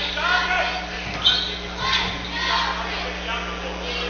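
Gym ambience at a basketball game: a basketball being dribbled on a hardwood court, with crowd voices and a steady low hum under it.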